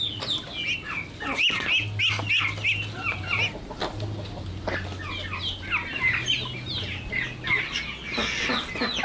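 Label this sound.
chicken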